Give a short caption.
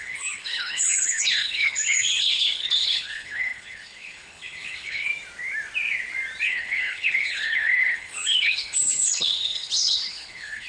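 Several birds chirping and singing, in bunches of quick calls with short quieter spells between.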